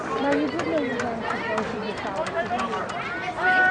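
Several spectators' voices talking and calling over one another, with a few sharp clicks scattered through.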